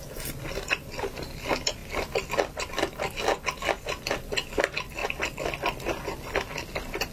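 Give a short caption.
Close-miked wet chewing and slurping of saucy noodles and meat: a dense, continuous run of moist smacks and clicks from the mouth.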